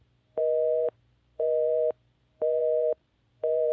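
Telephone busy signal: a two-tone beep repeating about once a second, each beep half a second long with half a second of silence between.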